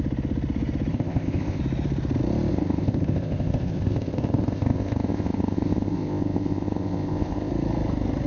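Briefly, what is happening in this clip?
Yamaha WR450F dirt bike's single-cylinder four-stroke engine running under way on a dirt trail, its note rising and falling with the throttle.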